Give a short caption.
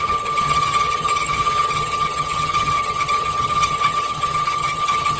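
Homemade lathe running with a steady high whine while a lathe tool faces the crown of an aluminium motorcycle piston flat.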